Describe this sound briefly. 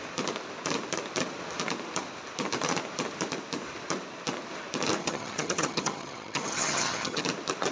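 An aerial fireworks display: shells bursting in a rapid, continuous barrage of bangs and crackles.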